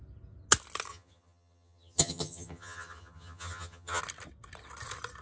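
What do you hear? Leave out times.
Hammer blows smashing the black plastic receiver of an X10 wireless camera kit on concrete.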